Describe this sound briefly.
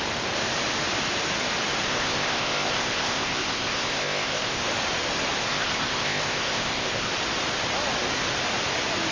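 Man-made rock waterfalls: a steady, even rush of falling water with no change in level.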